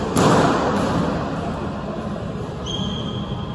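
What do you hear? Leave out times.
A squash ball being struck back and forth, with sharp smacks from racket strikes and from the ball hitting the walls and floor.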